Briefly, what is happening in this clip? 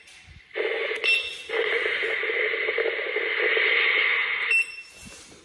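Video intercom monitor beeping at each button press, three short high beeps in all. Between them a steady hissing rush comes from the monitor's speaker, and it stops at the last beep.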